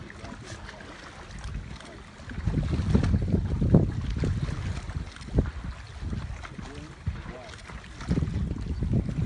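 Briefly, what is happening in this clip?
Wind blowing across the microphone in three gusts, each a low rumble, with quieter spells between.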